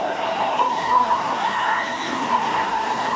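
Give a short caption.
Many riders on an amusement park thrill ride screaming together, several long, overlapping screams gliding slowly up and down in pitch.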